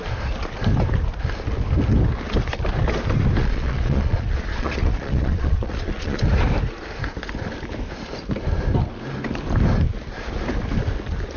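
Wind buffeting the microphone in uneven gusts, a low rumble that swells and drops.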